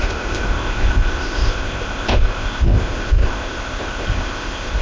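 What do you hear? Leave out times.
A few faint, scattered clicks and low knocks, about five in all, from handling the computer at the desk. A faint steady high tone runs underneath.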